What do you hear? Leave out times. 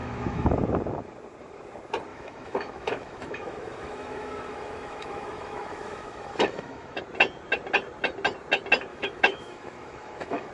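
Heavy wrecker's engine and hydraulics running steadily as the wheel-lift is worked from its wired remote.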